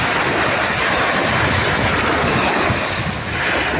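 Small waves breaking and washing up on a sandy shore in a steady wash, with wind on the microphone.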